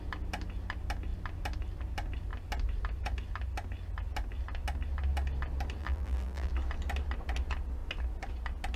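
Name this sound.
grease gun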